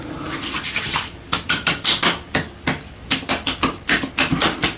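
Hands applying witch hazel to a freshly shaved face: a brief soft rubbing of wet palms, then a quick irregular run of sharp pats and slaps on the cheeks from about one and a half seconds in.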